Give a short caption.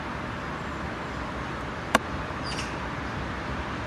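Steady background roar of distant road traffic.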